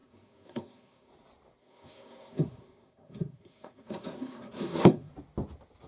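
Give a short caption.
Workshop handling sounds on a wooden workbench: irregular knocks, clunks and scraping as a metal rod is set into a hole in the benchtop and a clamp is handled.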